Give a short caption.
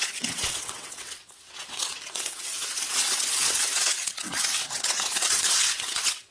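Small plastic bags of diamond-painting drills crinkling as they are handled.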